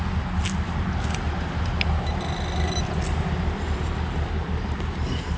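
A hand digger working soil in a small dig hole, with a few faint scrapes and clicks, over a steady low rumble of wind on the microphone.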